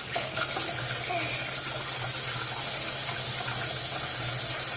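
Water running steadily from a bathroom washbasin tap into the sink.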